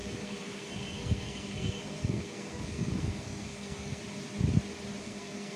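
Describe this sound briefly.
A crayon drawn over paper in short strokes, tracing dotted lines.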